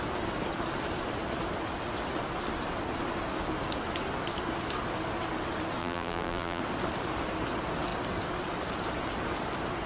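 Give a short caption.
Steady rain, a constant hiss with scattered sharp drop ticks.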